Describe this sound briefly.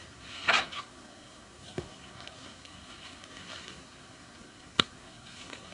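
Gloved hands squeezing and crumbling reformed gym chalk in a plastic tub: soft crunching and rustling of chalk powder.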